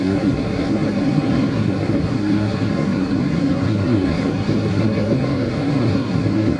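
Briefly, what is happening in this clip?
Steady cabin drone inside a Boeing 767 on the ground: the jet engines at idle while taxiing, along with the cabin air system. Several steady hum tones run through it.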